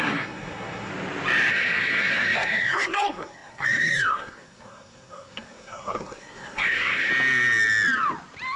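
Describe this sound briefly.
Old film soundtrack of a car crash.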